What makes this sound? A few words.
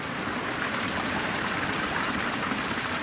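creek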